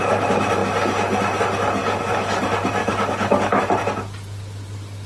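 An upturned cup swirled over a floured countertop, scraping and rubbing steadily as the ball of curd rolls inside it into a round syrnik. A couple of sharp knocks come a little before three and a half seconds in, and the rubbing stops soon after.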